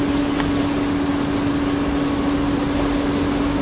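Steady cabin noise inside Singapore MRT C151-series trains with the doors shut: a constant hum holding one pitch over an even air-conditioning hiss.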